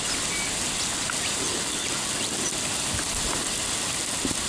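Water spraying from a leaking bore pipe: a steady high hiss, with scattered small ticks of drops landing.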